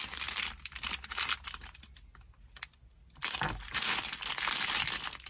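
Plastic packets of pom-pom trim crinkling as they are handled and shuffled in the hands, a dense run of small crackles and clicks with a pause of about a second and a half near the middle.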